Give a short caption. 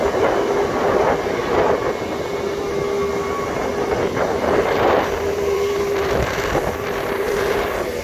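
Boat travel lift running as it rolls along with a motor yacht in its slings: a steady mechanical drone with a constant whine.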